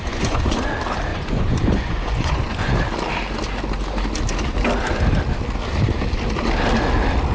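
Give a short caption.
Mountain bike ridden fast over a dirt track.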